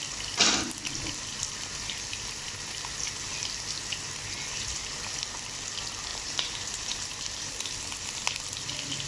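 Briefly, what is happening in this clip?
Sliced onions sizzling and crackling in hot oil in a nonstick wok, stirred with a spatula.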